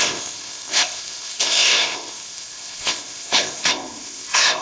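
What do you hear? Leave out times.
Corn kernels sizzling on a hot Traeger Flatrock flat-top griddle while a metal spatula scrapes across the griddle top and tosses them to char.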